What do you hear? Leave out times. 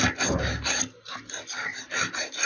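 Abrasive rubbing quickly back and forth over the bare metal body of a die-cast toy car, with two brief pauses.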